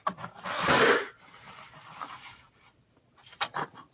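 Pencil drawing on a canvas panel, a faint scratchy rustle of graphite on the surface, with a short loud breath about a second in and a few small clicks near the end.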